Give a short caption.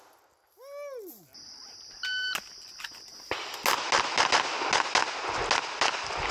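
Strings of rapid 9mm pistol shots from a Glock 17 Gen 5 fired in fast pairs and bursts, with short breaks between strings.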